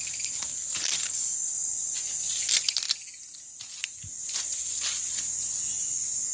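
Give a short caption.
Steady high-pitched chorus of forest insects.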